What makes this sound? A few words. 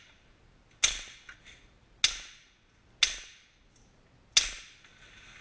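pistol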